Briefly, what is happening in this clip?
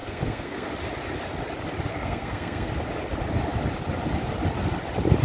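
Large ocean waves surging and breaking below a headland, with strong wind buffeting the microphone in gusts.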